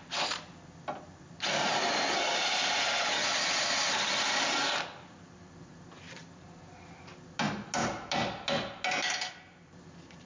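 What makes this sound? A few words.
power drill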